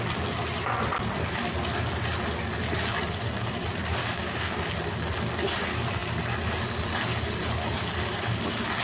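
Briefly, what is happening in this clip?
Pork belly and onions sizzling steadily in a hot frying pan after a dark soy sauce mixture is poured in, tossed with a spatula that scrapes and knocks against the pan now and then.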